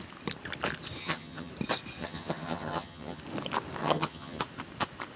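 Close-miked eating: wet chewing and crackling mouth clicks, with a spoon scraping and clicking in a small bowl.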